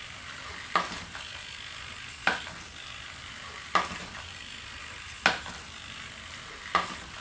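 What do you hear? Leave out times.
Rapiro robot's servo-driven plastic feet stepping on a wooden floor as it turns left in place.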